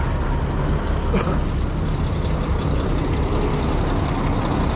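Heavy diesel dump truck engine running steadily at low speed, a dense low rumble, with one brief higher-pitched sound about one and a half seconds in.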